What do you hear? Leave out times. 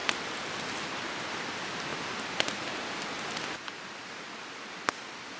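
Campfire crackling: a steady hiss with scattered sharp pops.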